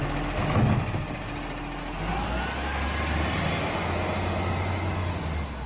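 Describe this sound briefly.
Side-loading garbage truck's automated arm emptying a wheelie bin over the engine running.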